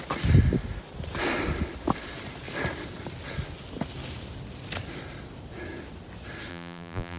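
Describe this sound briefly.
Mountain bike rolling down a rocky dirt trail.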